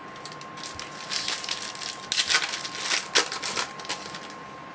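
Foil wrapper of a trading-card pack crinkling as it is handled and opened, in a run of crackly rustles from about a second in until about four seconds in, loudest around the middle.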